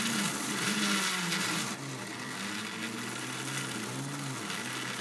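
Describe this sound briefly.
3D printer at work: its cooling fans run with a steady hum and hiss while the stepper motors whir as the print head moves.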